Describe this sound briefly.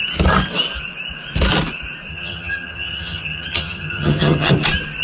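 Fillet knife cutting a barracuda fillet away from its rib cage, with several short knocks and scrapes of the blade on bone and the plastic table. Faint steady chirping goes on in the background.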